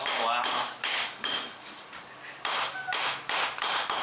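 Kitchen knife chopping on a plastic cutting board: about ten sharp knocks in an uneven rhythm, with a pause of about a second midway.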